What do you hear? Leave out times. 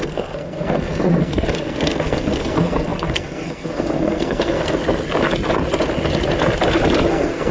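Mountain bike ridden over rocky singletrack: tyres crunching over rock and dirt, and the bike rattling with frequent knocks.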